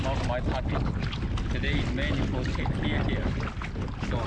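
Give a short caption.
Wind buffeting the microphone as a plastic sit-on-top kayak is paddled over choppy water, with repeated short splashes and water slapping at the hull.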